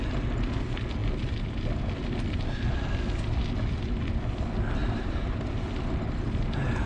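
Wind buffeting the microphone on a moving bicycle: a steady, loud, low rumble.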